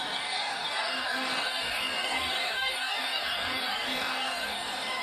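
Milwaukee M18 cordless heat gun running steadily, its fan blowing hot air with a steady whirr and whine.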